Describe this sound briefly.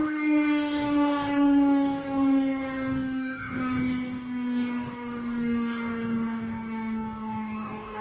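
Federal STH-10 outdoor warning siren sounding its noon test.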